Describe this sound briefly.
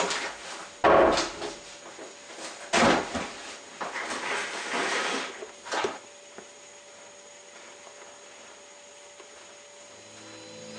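A door being handled and opened, its hinge squealing in a few high glides, amid a string of knocks and shuffling movement.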